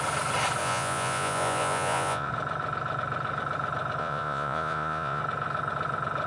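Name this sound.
airbrush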